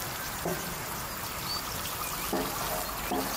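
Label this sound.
outdoor ambience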